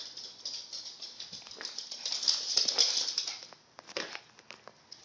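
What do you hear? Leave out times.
A small Yorkshire terrier's claws clicking and scrabbling on a hardwood floor: a quick run of light clicks.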